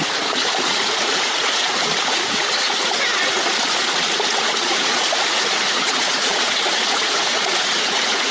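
Creek water running steadily over smooth granite rock, a constant trickling wash.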